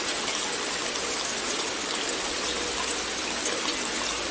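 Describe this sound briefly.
Steady rain hissing throughout.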